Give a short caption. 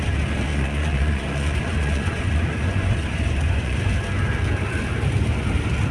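Steady road noise inside a moving car's cabin at highway speed: a low rumble of tyres on a wet road and the engine.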